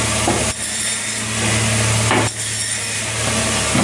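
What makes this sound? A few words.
band saw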